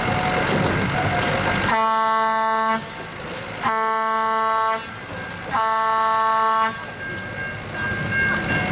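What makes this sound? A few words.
train horn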